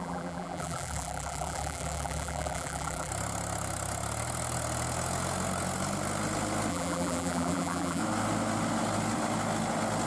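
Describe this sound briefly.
Mahindra 475 DI tractor's diesel engine running under load, its engine speed dipping and rising as it pushes through deep mud on steel cage wheels. In the later part, splashing and churning of water and mud grow louder over the engine.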